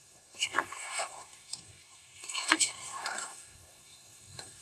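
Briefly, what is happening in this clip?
A spatula stirring and scraping raw beef pieces through sizzling spiced onion-ginger-garlic masala in a metal cooking pot, the meat being seared and browned.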